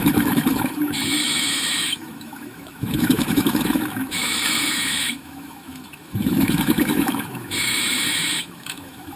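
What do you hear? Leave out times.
Scuba diver breathing underwater through a regulator.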